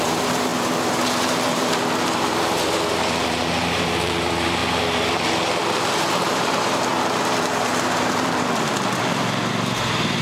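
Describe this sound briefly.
Cub Cadet Ultima ZTX zero-turn mower's V-twin engine running steadily while mowing.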